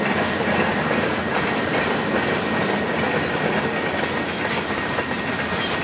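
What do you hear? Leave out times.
Reading & Northern freight train led by two diesel locomotives approaching.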